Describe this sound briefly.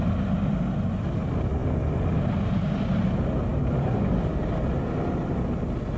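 Heavy diesel engines running under load as a tractor tows a tanker truck through deep mud, a low steady rumble.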